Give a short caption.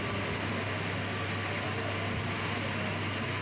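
Metal lathe running steadily with a low hum as its cutting tool turns down the bearing seat on an electric motor's rotor shaft, sizing it so the bearing will fit tight.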